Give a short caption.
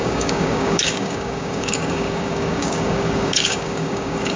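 A plastic measuring spoon clicks against the water cup and the bowl as cold water is added, a tablespoon at a time, to a pie-crust flour and butter mix.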